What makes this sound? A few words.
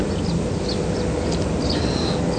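ambience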